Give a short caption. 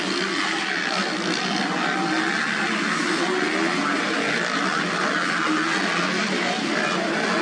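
Engines of 250 cc motocross bikes racing on a dirt track, their pitch rising and falling over and over as the riders open and close the throttle through the corners and jumps.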